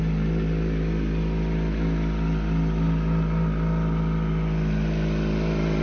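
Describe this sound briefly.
Kawasaki ZX-25R's 250 cc inline-four running at a steady idle while warming up, heard through a DX Generation GPR aftermarket exhaust.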